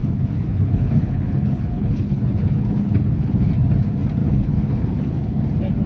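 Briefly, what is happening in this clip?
Steady low rumble of engine and road noise inside a moving vehicle's cabin while it drives along a paved road, with faint voices in the background.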